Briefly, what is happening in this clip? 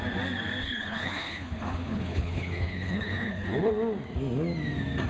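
Stunt motorcycle engine revving up and down again and again, with a high, steady tyre squeal through much of it as the bike spins circles on asphalt.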